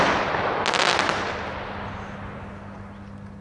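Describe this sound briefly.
Weco Little Inferno firework battery (16 mm, 15 shots) firing. A quick run of sharp bangs from the tubes launching and the shells bursting, with crackling after the breaks.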